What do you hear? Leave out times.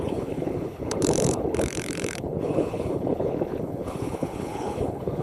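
Huina RC excavator working, digging into loose soil and lifting a bucketful over a dump truck: a steady mechanical clatter and scraping of dirt.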